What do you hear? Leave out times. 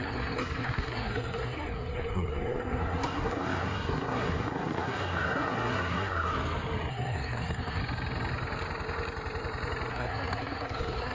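Honda automatic scooter engine running with the CVT cover off, the drive belt and rear pulley spinning on a freshly replaced rear pulley bearing.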